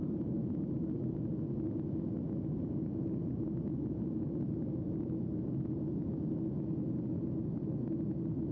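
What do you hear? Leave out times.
Steady in-flight cabin noise of a Boeing 757-200, heard from a passenger window seat: jet engine and airflow noise. It is a constant low drone with a steady hum in it, and it does not change in level.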